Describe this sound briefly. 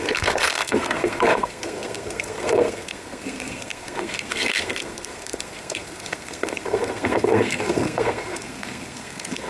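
Underwater recording through a camera housing.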